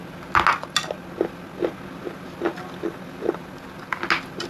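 Mouth crunching on hard fired clay from a gulak: a sharp cracking bite about half a second in and another near the end, with softer chewing crunches about every half second in between.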